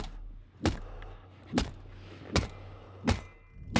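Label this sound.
thuds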